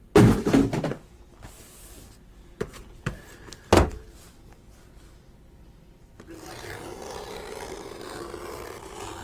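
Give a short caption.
Trading-card packaging handled on a tabletop.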